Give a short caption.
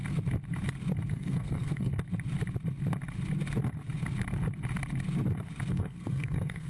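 Skeeter bass boat's outboard motor running steadily at speed across choppy water, loud, with wind buffeting the microphone.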